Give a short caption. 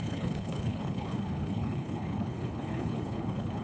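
Airbus A321's twin CFM56 jet engines at takeoff thrust, heard from behind as the airliner rolls away down the runway.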